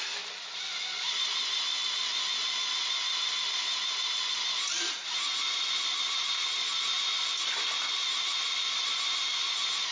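Electric drill running steadily to spin the oil pump of a Ford 352 FE engine block, pumping fresh oil through the galleries to flush them. The whine dips briefly about half a second in, midway, and near the end.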